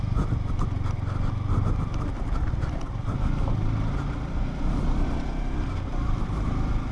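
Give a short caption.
Yamaha R15's single-cylinder engine running steadily while the motorcycle is ridden over a rough, sandy and stony track, with scattered clicks and knocks over the engine note.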